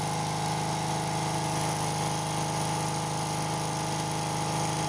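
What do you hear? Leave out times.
Engine of a Miller engine-driven welder running steadily.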